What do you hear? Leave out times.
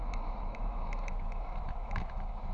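Steady rushing wind on the microphone of a bicycle-mounted camera during a fast downhill ride, mixed with tyre noise on tarmac. A few sharp clicks or rattles from bumps cut through now and then.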